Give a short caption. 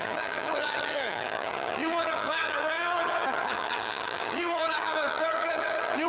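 A man's voice speaking continuously.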